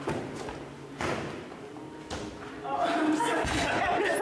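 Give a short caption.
A ball being hit in a throwing drill.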